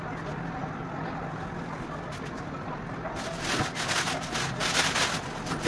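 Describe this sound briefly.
Steady city background noise with a low traffic hum.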